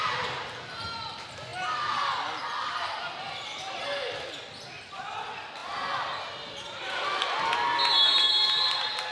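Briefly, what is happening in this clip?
Sounds of an indoor basketball game in a gym: a ball bouncing on the court, with crowd and players' voices calling throughout.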